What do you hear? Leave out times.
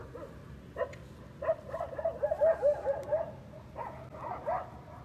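Dog-like yaps and barks.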